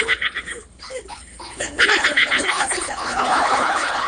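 A young girl laughing hard in two fits of quick repeated ha-ha pulses, one at the start and another about two seconds in, trailing off into breathy laughter near the end.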